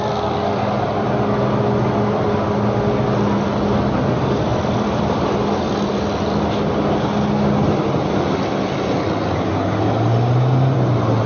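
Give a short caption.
Engines of several old combine harvesters running and revving, rising and falling in pitch as they ram one another.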